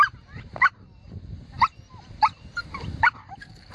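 Dog on a leash giving five sharp, high-pitched yips in about four seconds, with softer whines between them: impatient, frustrated barking at being held back from chasing the lure.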